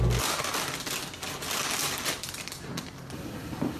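Crinkling of an empty foil chip bag being handled: scattered crackles, loudest about two seconds in, that thin out to near quiet toward the end.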